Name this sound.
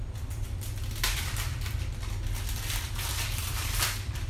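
plastic bag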